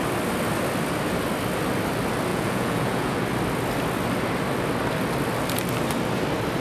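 Steady city traffic noise rising from the streets below a rooftop, an even roar with no pauses.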